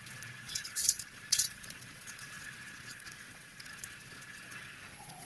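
Small open fire of dry sticks roasting raw cashew nuts in their shells, crackling with scattered sharp pops, a cluster of them between a half and one and a half seconds in.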